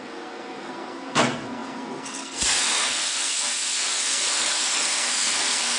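Plasma cutter cutting through a steel sheet: after a short hiss a little over a second in, the arc strikes about two and a half seconds in and runs as a loud, steady hiss.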